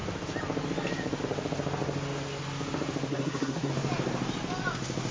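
A motor running steadily with a fast pulsing beat, its pitch sagging a little after the middle, with short high chirps breaking in now and then.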